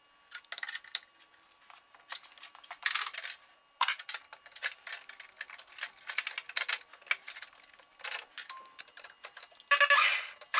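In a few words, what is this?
drill press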